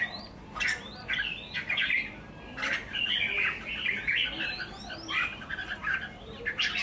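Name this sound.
bulbul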